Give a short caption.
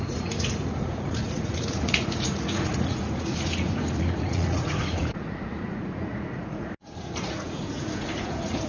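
Water running from a garden hose and splashing on a wet concrete bathroom floor, with scattered short splashes from hand-washing clothes in a steel basin.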